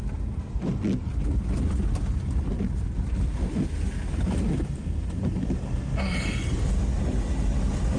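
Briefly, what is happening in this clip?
Road noise inside a moving vehicle's cabin: a steady low engine and tyre rumble that builds as it speeds up.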